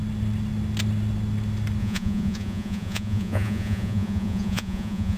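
Hand secateurs snipping lateral shoots off a grapevine cane: several short, sharp snips at irregular intervals, three of them louder, over a steady low hum.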